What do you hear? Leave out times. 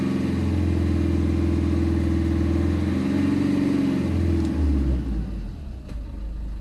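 Diesel vehicle engine revved from idle for a free-acceleration smoke-opacity test.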